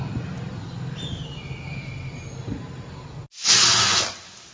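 Low steady hum with faint handling noise for about four seconds. Then, after a sudden gap, a brief loud hiss of under a second that fades to faint room tone.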